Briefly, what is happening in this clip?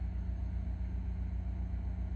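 EMD F40PH diesel-electric locomotive idling steadily while standing with its train, a deep engine hum.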